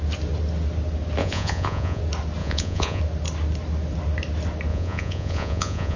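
A dog mouthing and nibbling at a hand: faint scattered clicks and smacks over a low steady hum.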